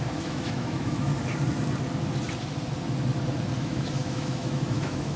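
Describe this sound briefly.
Z Grills pellet grill running at temperature with a steady low hum from its fan, and a few faint light taps as raw chicken thighs are laid on the open grate.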